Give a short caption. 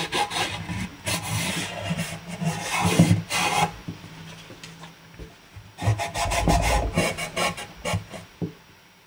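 A cloth rubbing finishing oil into the surface of a wooden wine box. The wiping goes in stretches.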